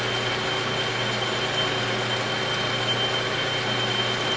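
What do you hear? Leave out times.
Metal lathe running steadily with a brass valve part spinning in the chuck, a constant motor hum with a steady high whine. The tool is taking a very light facing cut on the part's sealing surface, barely touching.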